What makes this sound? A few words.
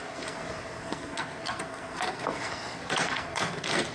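power drill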